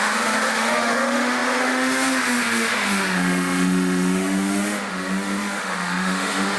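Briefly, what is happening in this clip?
BMW E36 engines revving hard while drifting, the engine pitch rising and falling as the cars slide past, over continuous tyre squeal.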